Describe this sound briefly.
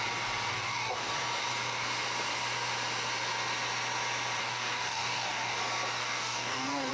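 Handheld electric heat gun running steadily: a constant rush of blown air with a steady hum.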